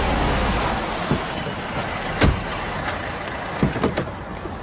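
A car engine running as the car pulls up, fading away after about a second, then a car door shutting with one sharp knock about two seconds in. A few lighter knocks follow near the end.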